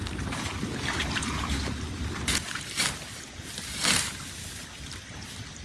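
A hand tool chopping into a grassy mud bank at the water's edge while a man wades in the shallows. A few short dull strikes come about two and a half seconds in, a longer scrape and splash follows shortly after, and a steady background hiss runs underneath.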